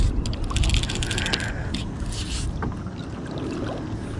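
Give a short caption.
Steady low rumble of wind and water around a small fishing boat.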